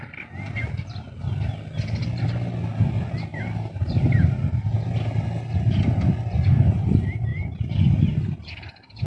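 Small 125cc engine of a homemade mini jeep running as it drives closer, its drone growing a little louder, with birds chirping over it. The engine sound cuts off shortly before the end.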